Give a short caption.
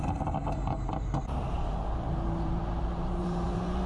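BMW M4's S55 twin-turbo straight-six with a single 3.5-inch midpipe (resonator and both catalytic converters deleted), heard from a car alongside.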